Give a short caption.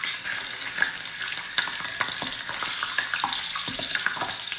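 Scorpions deep-frying in hot oil: a steady sizzle with many small crackles and pops.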